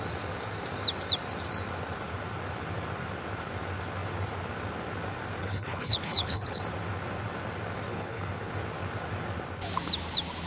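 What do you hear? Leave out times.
Birds calling in bushland.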